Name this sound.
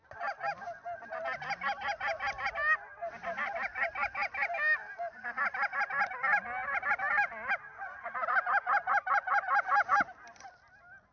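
goose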